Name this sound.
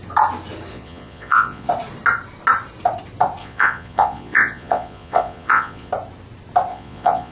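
parrot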